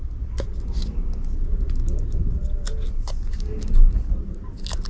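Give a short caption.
Small clicks, ticks and scrapes of hand tools and phone parts handled on a repair bench.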